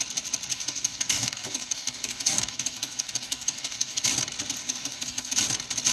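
Facit CA1-13 electromechanical calculator running an automatic division: a fast, continuous mechanical clatter, with louder knocks every second or so. The machine is repeatedly subtracting the divisor and then shifting.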